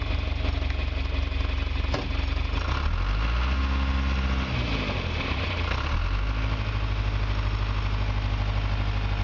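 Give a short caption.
John Deere 2355 tractor's diesel engine running steadily, heard from inside the cab.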